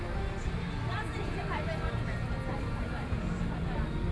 Guanghua Rd., Luzhou, New Taipei City - Traditional temple Festival
Traditional temple Festival, Binaural recordings, Sony PCM D50 + Soundman OKM II
Luzhou District, New Taipei City, Taiwan